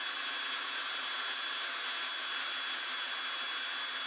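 Cordless drill running steadily in low gear at a fairly fast speed, driving an EZ-Set winder to wind up a garage door torsion spring. A steady high whine rides over the motor noise.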